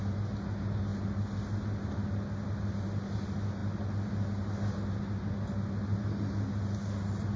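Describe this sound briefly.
Steady low electrical hum over a constant hiss, the background tone of a sound system.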